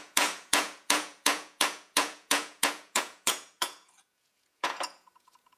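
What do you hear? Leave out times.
Hammer striking a socket used as a drift to knock the bronze bushing out of a Puch Maxi moped's clutch bell.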